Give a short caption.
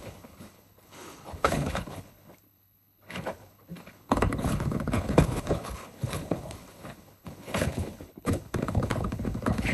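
A kitten scratching and scrabbling at a cardboard box, with clicks and knocks.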